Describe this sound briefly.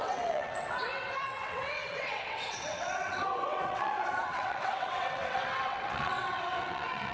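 A basketball bouncing on a hardwood gym floor during play, with indistinct shouts from players and spectators echoing through the large gym.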